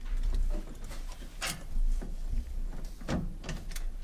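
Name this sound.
hand tools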